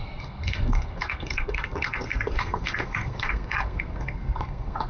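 A quick, irregular run of light, sharp clicks or taps, about four a second, stopping about four and a half seconds in. Under them, the faint ring of a bell struck just before dies away.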